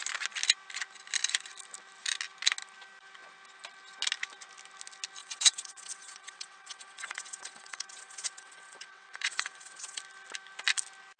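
Handling noise from taking apart an e-bike battery pack: irregular clicks, clacks and crinkling as the cell pack is lifted out of its plastic case and its insulating wrap is pulled back. A faint steady hum sits underneath.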